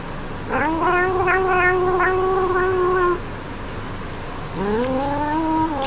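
A cat yowling twice. A long drawn-out call rises and then holds about half a second in, and a shorter rising call follows near the end.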